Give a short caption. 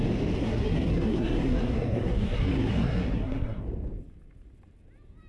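Airflow buffeting the camera microphone in flight under a tandem paraglider, a loud rushing wind noise.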